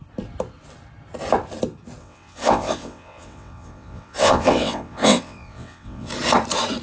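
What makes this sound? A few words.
knife chopping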